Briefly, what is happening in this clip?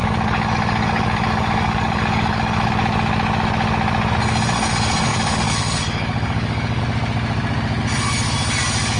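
Engine-driven circular saw bench running steadily with a low, even drone.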